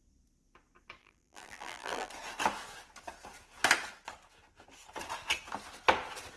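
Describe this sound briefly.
Cardboard inner tray of a tablet box being pulled apart and handled.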